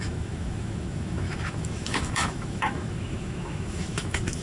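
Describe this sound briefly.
Scratch-off lottery ticket scraped with a flat metal tool: a few short scrapes and taps.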